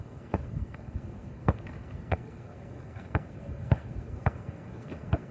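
A basketball being dribbled on hard dirt ground: a string of short, sharp bounces, roughly one every half second to a second, some fainter than others.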